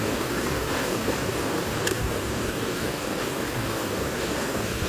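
A small mountain creek rushing and splashing over rocks in a little cascade close by, a steady noise.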